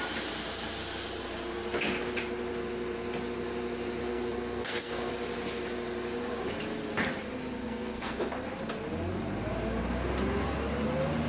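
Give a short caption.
Interior sound of a BredaMenarinibus Monocar 231 CU natural-gas bus.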